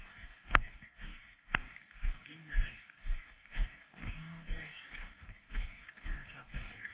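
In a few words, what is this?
footsteps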